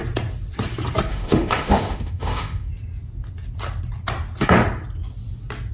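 Scattered light clicks and taps of small objects being handled, about ten of them at uneven intervals, with one sharper click about three-quarters of the way through.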